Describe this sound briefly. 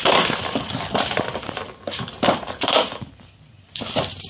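A plastic cat track-ball toy being nosed and pawed by a pug puppy: the ball clatters and rolls around the plastic track in spurts with short pauses, mixed with the puppy's sniffing at the holes.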